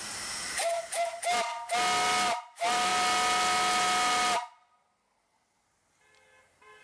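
Brass steam whistle on a vertical steam boiler being blown: a steady hiss, then a few short toots about half a second in, followed by two loud blasts, the last about two seconds long, which cuts off sharply.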